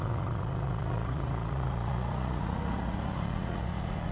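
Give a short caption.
Ducati Scrambler's air-cooled 803 cc L-twin, with a Termignoni exhaust, running under load on the road.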